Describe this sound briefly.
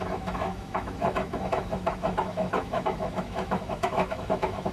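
Rapid, repeated scraping of paint off a painted steel body panel, many quick short strokes, to bare the metal for a good battery earth connection.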